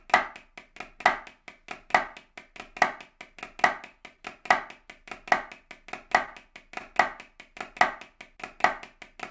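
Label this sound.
practice pad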